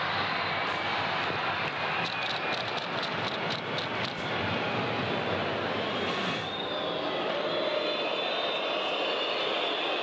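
Steady crowd noise in an ice hockey arena during a shootout attempt, with a run of sharp clicks about one and a half to four seconds in.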